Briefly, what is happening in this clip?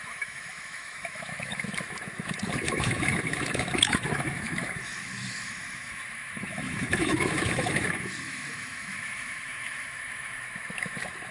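Scuba regulator exhaust bubbles from a diver breathing underwater.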